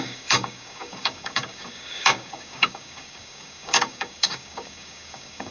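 Irregular metal clicks and knocks as a drill press chuck is worked by hand, with no motor running.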